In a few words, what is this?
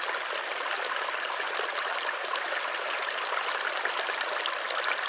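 stream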